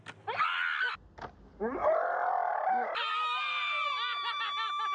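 Excited screaming: two short high shrieks, then a louder scream, then one long high-pitched scream held for about two seconds, set off by a whipped-cream pie landing in someone's face.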